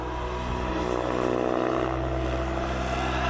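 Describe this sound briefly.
Electric SAB Goblin 770 RC helicopter in flight: the main rotor whirs over the electric motor's whine. The pitch bends up and down and the loudness swells and dips repeatedly as it is flown through manoeuvres.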